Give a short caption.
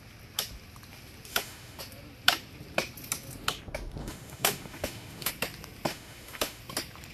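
Machetes (parang) chopping into the green branches of a fallen tree.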